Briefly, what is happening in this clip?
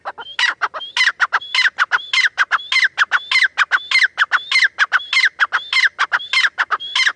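Female grey francolin calling.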